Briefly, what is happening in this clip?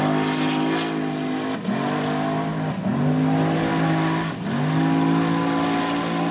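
Formula Offroad hill-climb buggy engines revving hard under full throttle while the tyres spin in loose dirt.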